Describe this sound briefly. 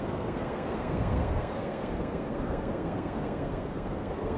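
Sea surf washing onto the beach: a steady rushing noise, with wind gusting on the microphone.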